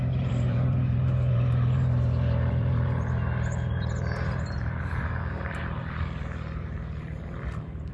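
An engine running steadily with a low hum, slowly fading over the second half.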